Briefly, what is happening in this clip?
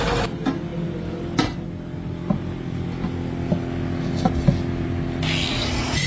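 Workshop sounds around spun aluminium cookware.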